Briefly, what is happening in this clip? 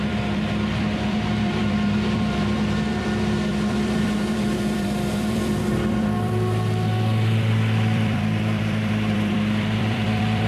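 Claas Jaguar forage harvester running under load while cutting and chopping standing triticale, together with the diesel of a Case IH tractor hauling the trailer alongside.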